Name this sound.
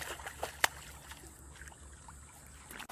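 rain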